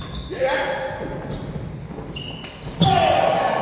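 Doubles badminton rally on a wooden sports-hall court: sharp racket hits on the shuttlecock and squeaks of court shoes, echoing in the large hall, with players calling out. About two and a half seconds in comes the loudest moment, a hit together with a loud shout.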